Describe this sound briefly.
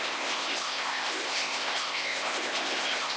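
Several vertical powder packaging machines for baking powder running together on a packing floor: a loud, steady, dense mechanical clatter and hiss that does not let up.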